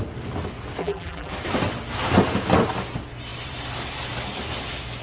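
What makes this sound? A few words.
running water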